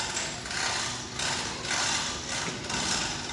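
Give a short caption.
Daihatsu Charade three-cylinder turbo-diesel engine being cranked by its starter motor.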